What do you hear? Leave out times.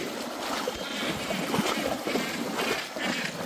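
Livestock wading through deep floodwater.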